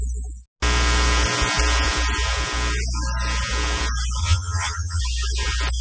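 Steady low electrical mains hum with a light hiss over it. The sound cuts out completely for a split second just under a second in, then the hum carries on.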